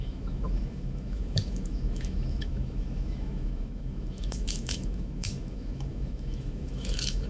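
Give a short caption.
Cooked shrimp being peeled and eaten at close range.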